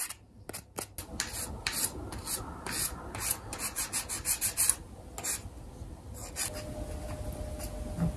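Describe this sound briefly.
Sandpaper rubbing over dried air-dry clay, in short scraping strokes with scattered taps and clicks of handling.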